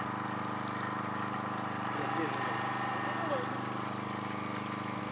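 An engine running steadily at a constant speed, its pitch unchanging throughout.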